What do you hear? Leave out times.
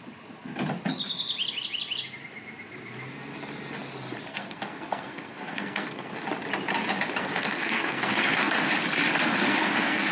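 Allis-Chalmers tractor engine, bump-started by being towed in gear, running with a rapid firing beat that grows louder as the tractor comes closer.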